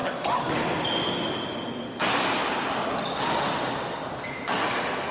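Badminton rackets striking a shuttlecock in a doubles rally: several sharp hits, a second or more apart, each ringing on in the large, echoing hall.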